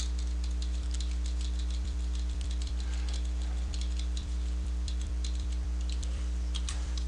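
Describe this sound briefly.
Computer keyboard keys pressed repeatedly in light, irregular clicks while deleting lines in a text editor, over a steady low hum.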